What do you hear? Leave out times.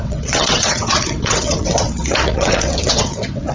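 Spoon stirring an egg into melted mozzarella in a bowl for keto pizza dough.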